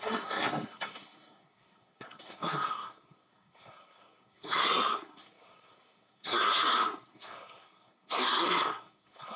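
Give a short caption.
Large latex weather balloon being blown up by mouth.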